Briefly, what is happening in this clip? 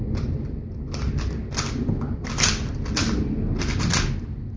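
A plastic 3x3 speedcube being turned very fast, a dense clatter of clicking turns in quick runs with brief pauses. Three low knocks stand out.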